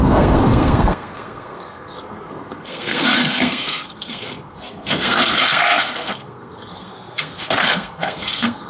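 Wind rumble on the microphone for about a second, then a few short scraping and rustling handling noises with sharp clicks as baked meat pide is slid out of an oven with a cloth.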